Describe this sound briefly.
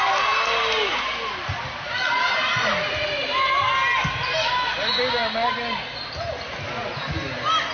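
Indoor volleyball play in a large hall: the ball being served, passed and hit, sneakers squeaking on the court, and players and spectators calling out, with echo from the hall.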